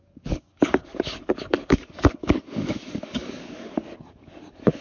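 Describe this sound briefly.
A cat scratching and tearing at a cardboard box.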